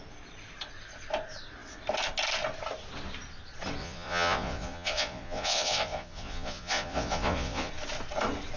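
Hand screwdriver undoing the cover screws on a classic Mini's old metal heater box: irregular clicks, squeaks and scrapes as the bit turns in the screw heads and shifts on the casing.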